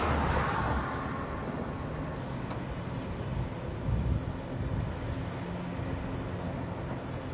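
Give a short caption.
Steady outdoor traffic rumble.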